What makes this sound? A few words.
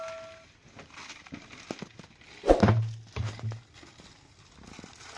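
metal clang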